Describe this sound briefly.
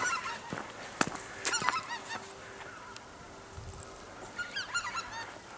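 A flock of wild geese flying over, calling in short repeated honks that come in several bursts, with the walker's footsteps on the path beneath.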